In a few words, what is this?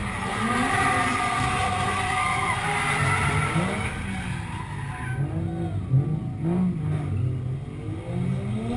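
car engine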